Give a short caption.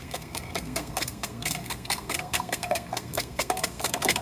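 Raw eggs being beaten fast in a stainless steel pan: a quick, steady clatter of the utensil striking the pan's metal sides and bottom, with the wet slap of the beaten egg.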